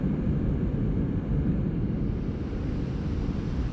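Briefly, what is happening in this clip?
Steady low rumbling noise of wind buffeting the microphone over the rush of water from a dam spillway.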